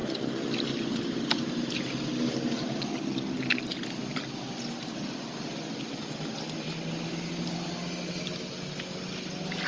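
A motor engine running steadily, its pitch slowly drifting up and down, with scattered light clicks.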